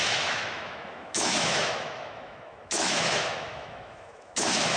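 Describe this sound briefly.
About a dozen shots from an Armalite SPR Mod1 AR-15 semi-automatic rifle in 5.56, fired one at a time.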